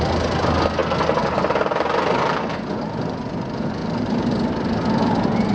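Intamin steel looping roller coaster train rumbling along its steel track, a steady, loud roar of wheels on rails.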